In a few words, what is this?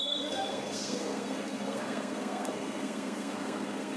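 whistle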